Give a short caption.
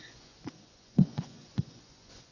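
Computer mouse clicking: about six short, sharp clicks at irregular intervals.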